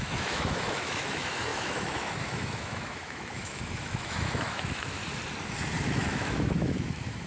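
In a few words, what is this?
ocean waves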